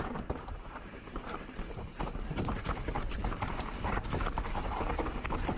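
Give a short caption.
Wind buffeting a helmet or chest camera's microphone while a Transition Spire mountain bike descends a rough trail at speed, its tyres rumbling on loose dirt.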